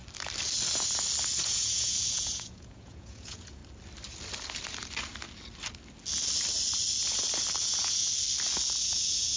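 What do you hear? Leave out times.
Timber rattlesnake buzzing its rattle as a defensive warning.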